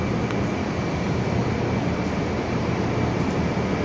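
Steady low rumble and hiss of a train approaching through the tunnel into an underground railway station, echoing under the platform roof.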